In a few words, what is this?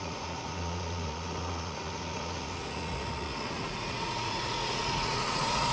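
truck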